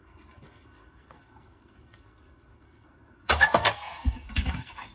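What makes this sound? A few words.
liquid pouring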